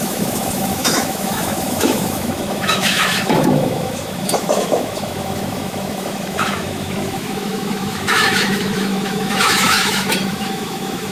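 Tap water running into a stainless steel sink, with louder splashing surges about three and a half seconds in and twice more in the second half as prawns are rinsed and handled in a steel bowl. A steady machine hum runs underneath.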